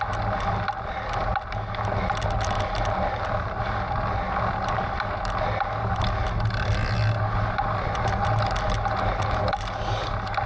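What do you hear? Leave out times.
Trek Stache 9 mountain bike on a rough trail: its wide 29-plus tyres crunch over dirt and rock while the bike rattles and clicks steadily.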